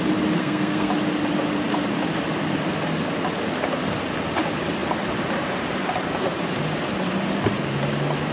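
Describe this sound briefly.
Heavy rain of a summer storm falling steadily.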